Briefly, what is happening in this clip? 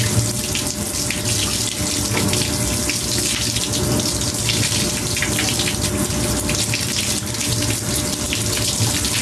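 Water spraying steadily from a handheld shower head onto hair and into a bathtub, an even hiss with a steady low hum underneath.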